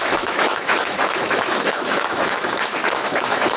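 Audience applauding: many hands clapping in quick, overlapping claps.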